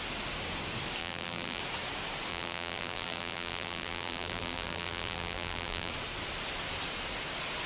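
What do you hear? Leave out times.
Heavy rain pouring down steadily, an even hiss of rain falling on rooftops and balconies.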